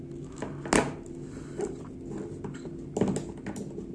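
Small plastic clicks and taps of an action figure's parts being handled, as a translucent orange energon axe piece is fitted into the hand of a Transformers R.E.D. Optimus Prime figure, with a sharper click about half a second in and a few more later.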